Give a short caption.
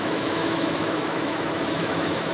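Gravity-feed air spray gun spraying wood finish onto a headboard: a steady hiss of air and atomised finish over a steady low hum.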